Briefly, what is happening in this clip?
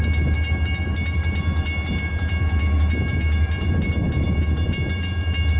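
Diesel locomotive air horn sounding four long blasts for a grade crossing, over a steady fast ringing. Heavy wind on the microphone adds a low rumble, stronger later on.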